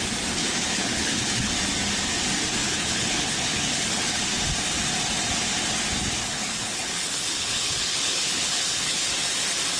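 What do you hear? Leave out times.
Steam escaping from a standing steam train in a steady, loud hiss.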